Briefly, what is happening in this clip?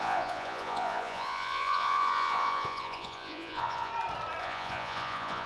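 Live basketball game sound in a gym: a basketball bouncing on the hardwood court amid shouting voices from players and spectators.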